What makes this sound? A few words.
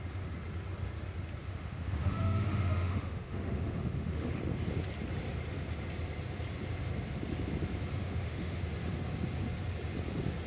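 motorcycle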